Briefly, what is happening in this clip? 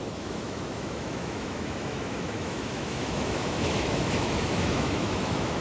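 Ocean surf breaking on a sandy beach.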